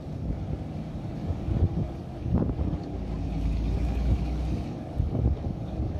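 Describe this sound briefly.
Engine of a vintage Bay City crawler power shovel running steadily under load as it digs gravel and loads it into a steam wagon's bed, with irregular rattles and clanks from the bucket and the gravel.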